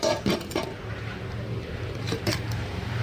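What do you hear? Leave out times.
Makita HP331D cordless drill boring holes into a thin plastic spray bottle. It runs in about half a dozen short bursts of a steady motor whine with brief pauses.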